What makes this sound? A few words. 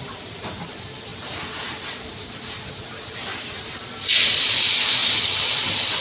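frying oil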